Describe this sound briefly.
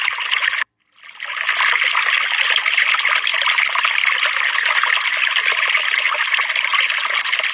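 Steady trickling, running-water sound.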